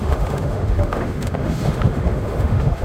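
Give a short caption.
Wind rumbling on a phone microphone.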